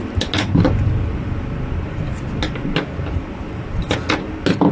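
Short scratchy rubbing strokes and light taps of a fingertip on a spiral sketch pad, blending graphite shading on the paper. They come in three brief clusters: about half a second in, near three seconds and around four seconds.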